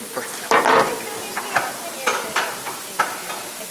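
A roomful of people moving about among folding chairs: a sharp clatter about a second in, then scattered knocks and clicks, over low murmuring voices.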